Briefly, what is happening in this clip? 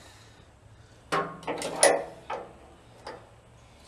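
Metal hand tools clanking and clicking against engine parts during water pump replacement.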